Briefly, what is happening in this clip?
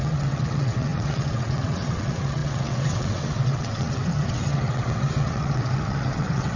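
A steady low hum with an even hiss over it at a teppanyaki griddle: the ventilation running while wagyu steaks sear on the hot steel plate.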